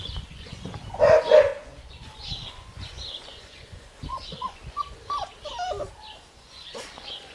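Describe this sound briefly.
Giant Schnauzer puppies barking in play.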